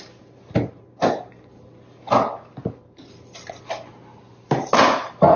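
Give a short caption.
Cardboard shipping box being cut open and handled: a run of short scraping and rustling sounds as the tape is slit and the boxed HomePod mini is slid out of the cardboard.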